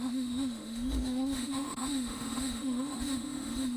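Beaver HDZero CNC router milling aluminum plate. A strong machine tone swings up and down in pitch a couple of times a second as the router runs, over a steady high whine.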